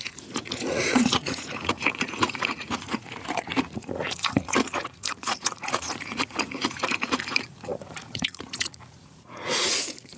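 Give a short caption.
Close-miked eating of Chapagetti black-bean noodles and spicy kimchi: slurping, wet chewing and crunching mouth sounds.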